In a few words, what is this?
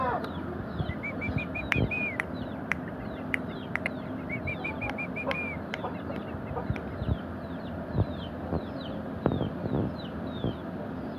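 rooster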